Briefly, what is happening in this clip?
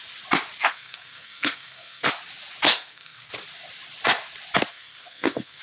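Bolo blade chopping into a log.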